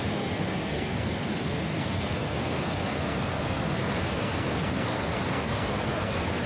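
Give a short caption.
Waterfall pouring over a rock ledge into a pool of white water, a steady, unbroken rush of falling water heard close up.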